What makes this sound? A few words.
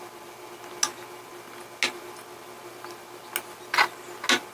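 spoon on glass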